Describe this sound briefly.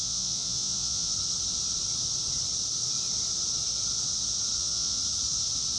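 Dense chorus of cicadas in the treetops: a continuous high-pitched buzzing drone with a fainter, lower steady whine beneath it, holding at an even level throughout.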